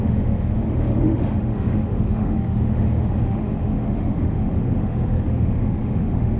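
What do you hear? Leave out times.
Inside a Class 142 Pacer diesel railbus: a steady low drone from the underfloor diesel engine mixed with the carriage's running noise. A few light rattles and clicks come through now and then.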